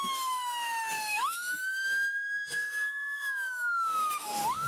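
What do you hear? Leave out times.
Police siren wailing.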